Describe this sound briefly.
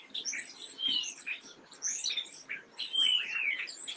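A dense chorus of small birds chirping, many short high chirps overlapping without a break.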